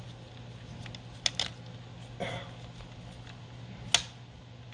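Small screwdriver and fingers working the single screw that holds a laptop's Wi-Fi card, giving a few short sharp clicks, the loudest about four seconds in, over a steady low hum.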